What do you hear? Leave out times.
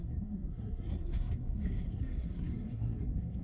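Steady low hum of a parked car's cabin.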